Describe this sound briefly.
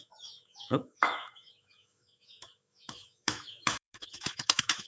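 Spices being ground on a flat stone slab with a round stone pestle.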